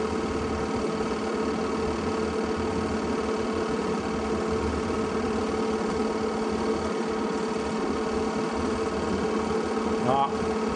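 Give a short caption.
Film projector running with a steady, unchanging mechanical hum.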